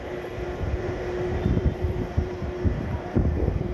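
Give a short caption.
Boeing 767 jet engines running at taxi idle, a steady low hum, under gusty wind buffeting the microphone.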